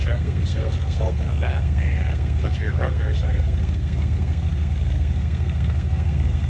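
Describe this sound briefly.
A 1984 Dodge D150 pickup's engine idling steadily with a low rumble.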